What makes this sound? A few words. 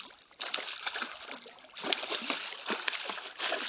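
fish splashing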